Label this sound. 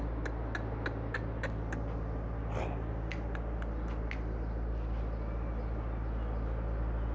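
clicks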